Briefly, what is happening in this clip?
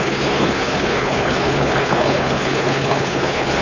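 Steady cockpit drone of a Lockheed L-188 Electra's four Allison 501 turboprops at climb power: a continuous low hum over even rushing noise, slowly swelling and fading.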